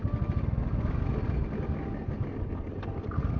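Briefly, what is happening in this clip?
Royal Enfield Classic motorcycle's single-cylinder engine running at low revs while the bike rolls slowly over a rough dirt lot, a steady low pulsing exhaust note.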